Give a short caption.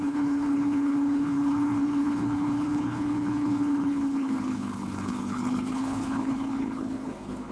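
Audi R8 V10 Plus 5.2-litre V10 cold start: the engine flares up as it catches.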